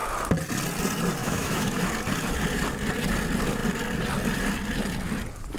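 An engine running steadily, coming in just under half a second in and dropping away near the end.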